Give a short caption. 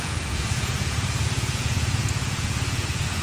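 Steady low rumble of a running motor.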